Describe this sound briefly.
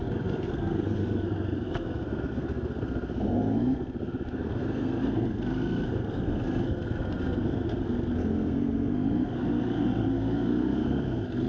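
Dirt bike engine running under constantly changing throttle, the revs rising and falling again and again, heard from on the bike itself.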